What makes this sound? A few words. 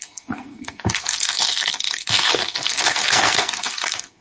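foil wrapper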